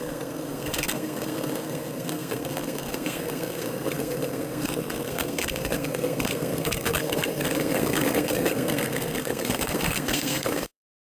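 A steady motor drone with scattered clicks and knocks, cutting off abruptly about a second before the end.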